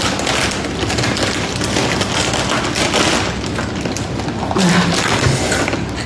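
Crinkling and rustling of a plastic snack packet as it is tipped up and shaken to empty the last bits into the mouth, in quick crackles, louder about four and a half seconds in.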